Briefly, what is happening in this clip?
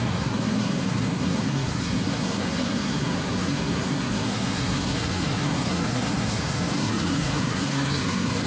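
John Deere riding lawn tractor's engine running steadily at speed as it drives past.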